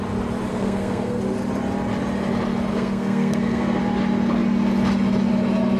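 Street traffic with trams running past: a steady low hum with a few sharp clicks about three to five seconds in.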